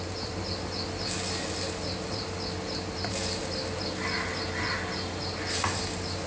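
A chirping insect repeating a high, regular chirp about four times a second over a low steady hum. Two short harsh calls come about four seconds in.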